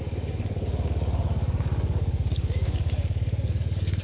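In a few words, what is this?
engine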